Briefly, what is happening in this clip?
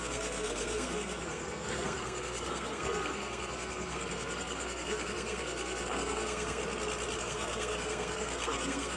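Diesel engines of a tracked excavator and a vibratory road roller running steadily as the excavator pushes the roller up a rough gravel road.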